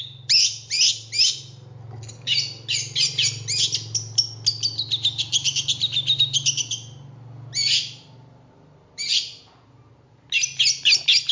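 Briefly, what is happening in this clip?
Long-tailed shrike (cendet) singing loudly in fast runs of sharp, chattering notes mixed with sweeping whistled glides. The runs stop in short gaps a few times.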